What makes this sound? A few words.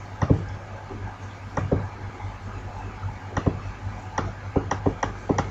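computer mouse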